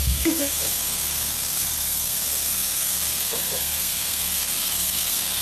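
Beef fajita strips sizzling on a hot electric griddle, a steady frying hiss. There is one dull thump just after the start.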